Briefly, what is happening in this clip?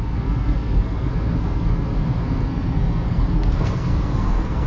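Steady in-cabin engine and tyre noise of a 2022 Hyundai Tucson with a 1.6-litre engine, driving at low speed on asphalt: a continuous low rumble.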